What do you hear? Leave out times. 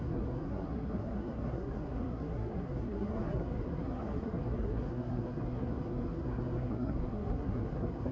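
Steady road, tyre and engine noise heard inside a car cruising at about 45 mph.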